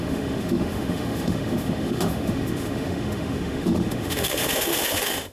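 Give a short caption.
Workshop sounds of work on a small knife with G10 handle scales: rubbing and scraping over a steady machine hum.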